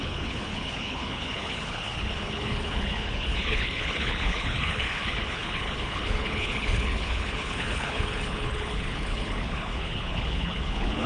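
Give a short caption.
Steady city road traffic.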